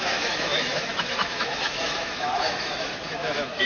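Several people talking over one another, no single voice standing out, with a brief high-pitched tone near the end.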